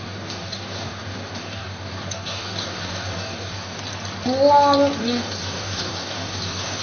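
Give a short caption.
Marinated chicken pieces deep-frying in hot oil in a kadai.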